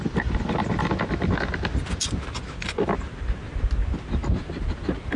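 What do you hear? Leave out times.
Steel bar clamps being set against wooden boards and screwed tight: irregular light clicks and knocks of metal on wood.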